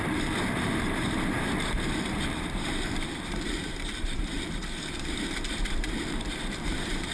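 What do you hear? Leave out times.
Wind rushing over an on-board camera's microphone, with mountain bike tyres rolling and rattling over a dirt and leaf-covered trail during a fast downhill descent.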